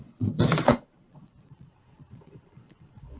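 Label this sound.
keyboard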